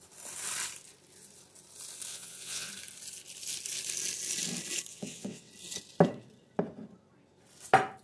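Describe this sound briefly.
Dried plantain leaves crinkling and crumbling as they are torn up by hand, in two rustling stretches.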